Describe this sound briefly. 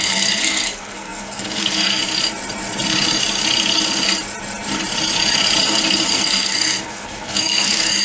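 Wood lathe turning a raw, wet wood bowl blank while a cutter made from a drill bit shears off shavings.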